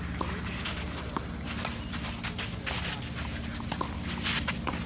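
Tennis rally: about six sharp pops of the racket striking the ball and the ball bouncing on the hard court, at uneven gaps, the last one the loudest. A steady low hum runs underneath.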